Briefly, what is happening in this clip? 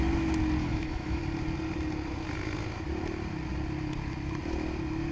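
Honda CRF450R's single-cylinder four-stroke engine running at a fairly steady, moderate speed, heard close up from the bike-mounted camera while riding a rough dirt trail.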